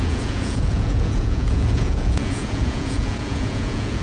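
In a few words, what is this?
truck engine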